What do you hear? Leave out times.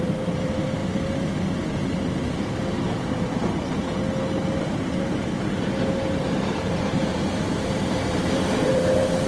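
Speedboat engine running at high speed across the water, a steady drone with a wavering whine. It swells.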